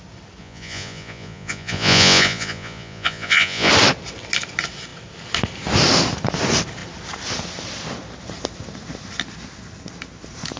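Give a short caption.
Kitten play on a bed: bedding and fabric rustling and scratching in irregular bursts, with small clicks and scrapes and quiet gaps between.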